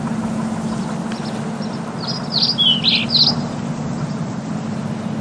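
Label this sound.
bird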